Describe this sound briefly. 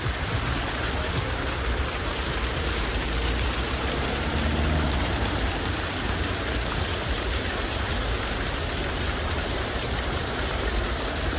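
Fountain jets splashing and falling into a stone basin, over the hum of car traffic on a city road.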